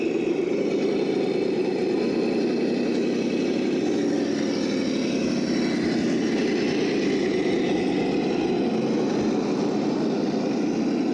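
Electric motor and geared drivetrain of a 1/10-scale Axial SCX10 II Jeep Cherokee RC crawler running steadily as it crawls over loose dirt.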